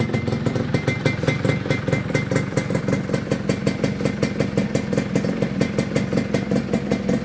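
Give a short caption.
Yamaha F1ZR single-cylinder two-stroke engine running at idle through a 'belahan' aftermarket exhaust, with a crisp, rapid, crackling exhaust note.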